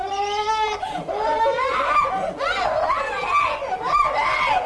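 Young children's high, wordless voices squealing and laughing: one long held squeal, then about a second in, several excited overlapping squeals and laughs.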